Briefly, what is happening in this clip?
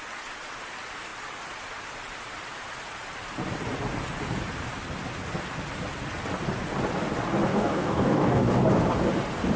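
Steady rain falling.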